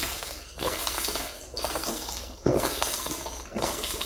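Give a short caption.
A few clicks and knocks as a plastic water bottle's cap is opened.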